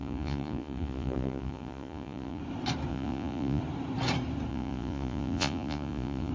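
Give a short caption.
Caterpillar 305.5E2 CR mini excavator's diesel engine running steadily while it tracks and works its boom and bucket.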